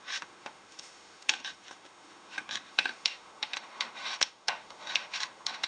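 Steel screwdriver tip clicking and scraping against metal down inside the distributor bore of a Chevy 4.3L V6 while feeling for the oil pump drive rod: an irregular run of light metallic clicks and short scrapes.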